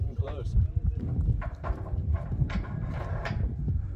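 Wind buffeting the microphone in a low, uneven rumble, with faint voices of people talking nearby.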